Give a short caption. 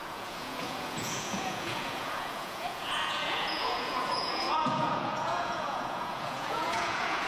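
A handball bouncing and hitting the wooden floor of a sports hall, with a few sharp thuds, amid shouting voices, all echoing in the large hall.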